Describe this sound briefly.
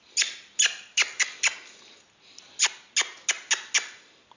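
Three quick runs of about five sharp, high clicks each.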